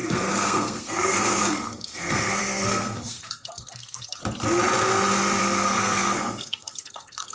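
Hand-held stick blender switched on and off in several bursts, its motor whine rising briefly as each burst starts, churning through soft cooked strawberries and sugar to purée them into jam. The longest burst comes near the end.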